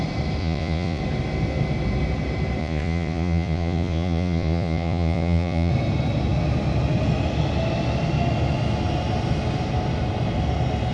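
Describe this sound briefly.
Jet engines of a Brazilian Air Force airliner running as it moves along the runway: a steady rumble and whine.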